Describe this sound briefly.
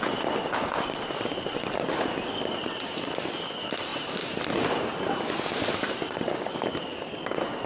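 Fireworks display: a dense, continuous run of aerial shell bangs and crackling, with several longer hissing bursts.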